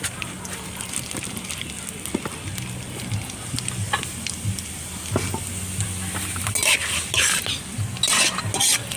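Whole spices sizzling softly in hot oil in a metal kadai: the tempering (phoron) of cumin, dried red chilli, bay leaf and crushed garam masala. From about six and a half seconds in, a metal spatula scrapes and clacks against the pan as the spices are stirred.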